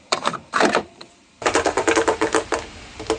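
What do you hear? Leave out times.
Fingers tapping the Yamaha DX7's front-panel membrane buttons to select a voice.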